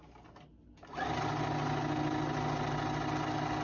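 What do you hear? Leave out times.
Bernina electric sewing machine stitching fabric in stop-and-start runs.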